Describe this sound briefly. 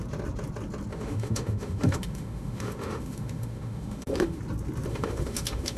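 Scattered light clicks and creaks of metal as a floor jack is slowly let down, lowering the engine and dropped subframe.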